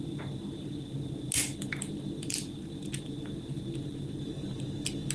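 Lock pick and tension wrench clicking against the pins of a five-pin euro cylinder lock during picking: scattered light metallic clicks, the sharpest about one and a half seconds in, as the core slips in and out of false sets.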